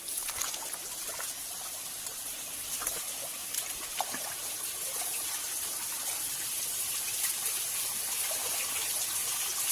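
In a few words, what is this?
stream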